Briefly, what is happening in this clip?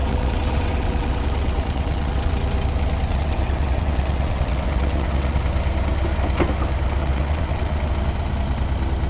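Diesel engines of a CAT 305 CR mini excavator and a Yanmar C30R tracked dumper running steadily at close range while the excavator digs and loads soil. A few faint knocks come from the bucket working.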